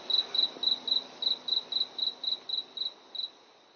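Cricket chirping in an even series of short, high-pitched chirps, about four a second, which stops about three and a half seconds in.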